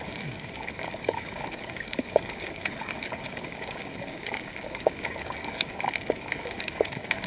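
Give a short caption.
Underwater ambience on a shallow coral reef: a steady crackle of irregular sharp clicks, with a low wavering hum at a few points.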